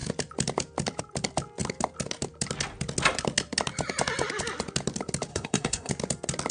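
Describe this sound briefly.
Horses galloping: a dense, continuous run of hoofbeats, with a horse neighing.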